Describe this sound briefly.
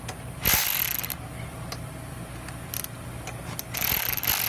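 Ratchet wrench loosening the front fork-leg axle pinch bolts.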